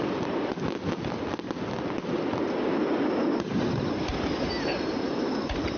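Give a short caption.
Aerial fireworks display: a rapid, continuous string of sharp bangs as shells launch and burst, over a steady low rumble.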